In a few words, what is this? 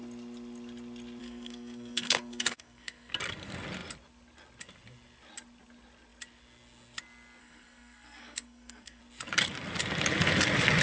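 toy train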